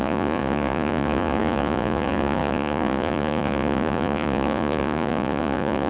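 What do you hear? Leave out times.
Hitachi Class 801 electric train at the platform, giving a steady running hum of its traction and onboard equipment with a faint held tone.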